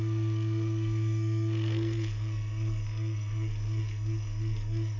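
Small electric drive motor of a commutator lathe running steadily, spinning a brushed RC motor's armature with a steady hum and whine while the cutting bit takes a very thin pass across the commutator. There is a brief rasp about two seconds in, after which the tone wavers rhythmically.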